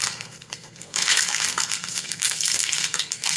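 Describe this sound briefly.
Foil wrapper of a Magic: The Gathering collector booster pack crinkling as it is handled and opened.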